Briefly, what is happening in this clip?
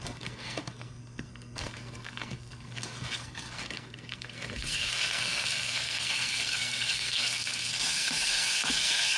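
Ingredients for Korean seaweed soup (miyeokguk) sizzling in hot oil in the pot as they are sautéed and stirred.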